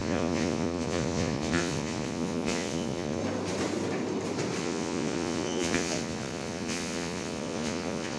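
Pneumatic form-fill-seal detergent packing machine running: a steady mechanical hum and clatter, with a short sharp click-and-hiss roughly once a second as it cycles.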